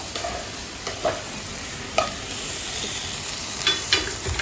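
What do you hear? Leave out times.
Onions, tomatoes and green chillies sizzling in ghee in a frying pan while a wooden spatula stirs them, with small scrapes and clicks.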